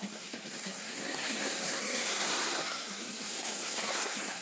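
Small sea waves washing and lapping onto the sand at the water's edge, a steady rush of water that swells about halfway through and again near the end.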